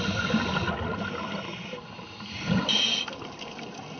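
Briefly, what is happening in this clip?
Scuba regulator breathing underwater.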